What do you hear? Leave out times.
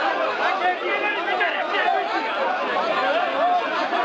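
A large crowd of men's voices talking and calling out over one another in a dense, unbroken babble, steady in loudness throughout.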